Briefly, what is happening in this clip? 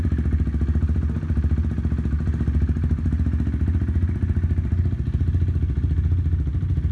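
KTM 390 Duke's single-cylinder engine running loud with no exhaust fitted, idling steadily.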